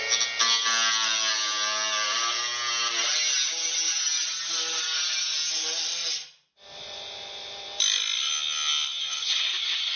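Ryobi cordless cut-off tool running, its small abrasive wheel cutting into thin aluminium baffle sheet: a steady motor whine with a gritty hiss. It stops briefly about six and a half seconds in, then starts again and cuts louder.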